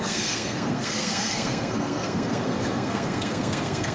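Indian Railways WDG diesel locomotives passing slowly just below, their engines running and their wheels rolling on the rails in a steady noise, with a brief hiss in the first second or so.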